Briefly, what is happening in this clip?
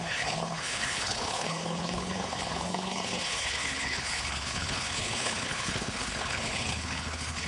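Lifted Ford F-250 Super Duty on tractor tires running through a deep mud pit, its engine revving under load while the tires churn through water and mud.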